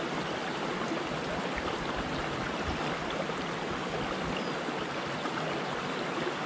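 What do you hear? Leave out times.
Shallow rocky river flowing steadily over and between boulders: an even, unbroken rush of water.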